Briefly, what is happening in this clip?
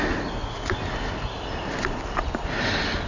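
Knife cutting mushrooms on a thin plastic cutting board.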